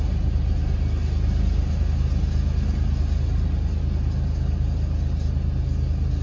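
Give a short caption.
Car engine idling steadily, a low even hum heard from inside the cabin.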